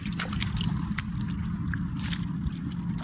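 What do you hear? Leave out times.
Hands groping and splashing through shallow muddy water, with irregular small splashes and squelches, over a steady low rumble.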